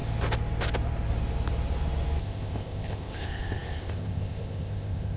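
Steady low rumble of a car on the move, with a few faint clicks about half a second in.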